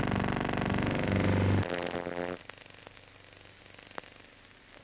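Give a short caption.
Steady electrical buzz with many stacked overtones, not a sound of the scene, since the film is silent.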